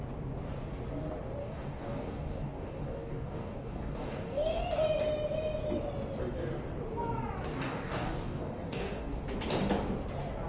Frank Sinatra Restaurant at the Hebrew University
Jerusalem